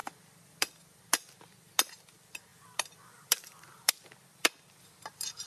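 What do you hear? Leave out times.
Large knife chopping goat head bone and meat on a wooden log chopping block.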